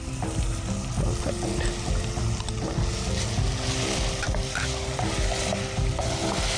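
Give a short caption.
Sliced onions and tomatoes sizzling in hot oil in a pot while a spatula stirs them, with small clicks of the spatula against the pot.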